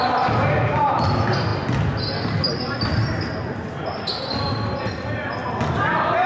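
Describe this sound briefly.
Basketball dribbled and bouncing on a hardwood gym floor, with the overlapping shouts and chatter of players and spectators echoing in a large gym.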